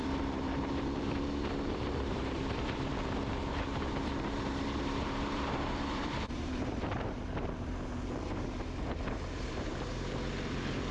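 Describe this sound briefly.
BMW R1250GS boxer-twin motorcycle engine running under way, with wind noise on the microphone.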